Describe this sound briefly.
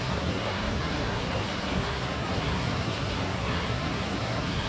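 Lata Kertas waterfall: water rushing and splashing in a steady roar of noise with no break.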